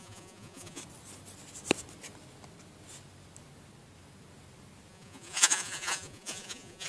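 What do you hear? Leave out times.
Short, scattered rustles and crackles of dry leaf litter and of the phone being handled.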